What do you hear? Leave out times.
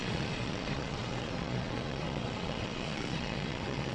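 A steady, low engine drone with a constant hum, heard over general outdoor background noise. There are no hammer strikes.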